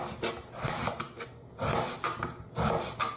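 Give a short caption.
Kitchen knife slicing an aubergine into strips on a plastic cutting board.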